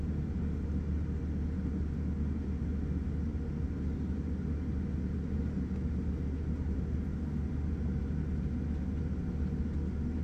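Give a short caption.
Steady low rumble of cabin noise inside a Boeing 787-9 airliner taxiing on the ground, its engines at idle, with a steady low hum underneath.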